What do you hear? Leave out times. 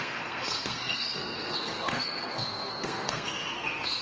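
Volleyball being played on a wooden indoor court.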